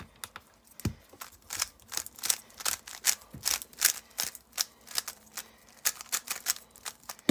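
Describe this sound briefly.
A 3x3 speed cube being turned fast, its layers clicking in quick runs of turns.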